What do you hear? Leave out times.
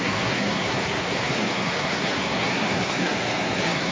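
Steady, even rushing noise that neither rises nor falls, with no distinct events in it.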